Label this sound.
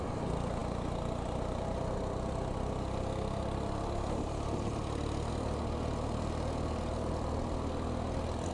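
kart engine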